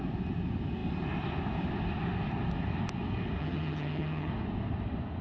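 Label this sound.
jet engine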